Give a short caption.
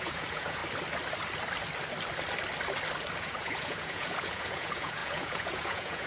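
A small stream of water running and splashing over rocks: a steady, even rush without breaks.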